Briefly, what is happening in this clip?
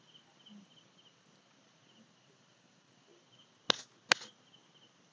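Night insects, such as crickets, chirping in a faint, evenly pulsing trill.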